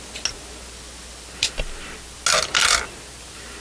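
Handling noises of leather cording being wrapped around a glass jar: a sharp click, then two short scraping rustles close together about a second later.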